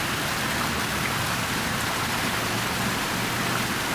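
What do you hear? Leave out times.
Fountain water splashing steadily into its basin, an even rush of falling water.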